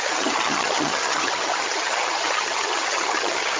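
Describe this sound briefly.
Stream water running steadily.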